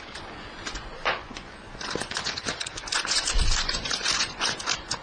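Plastic bag around a 3.5-inch hard drive crinkling as it is handled, sparse at first and crackling densely through the second half, with a dull thump about three and a half seconds in.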